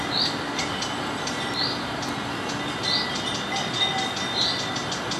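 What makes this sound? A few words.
bird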